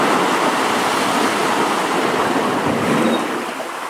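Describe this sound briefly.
Sea water washing and lapping close by, a steady rushing hiss that swells and eases in slow surges.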